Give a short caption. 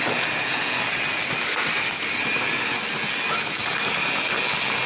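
An HO-scale model camera car rolling along the track, a steady quiet running noise with a faint motor whine and a few small clicks from the wheels.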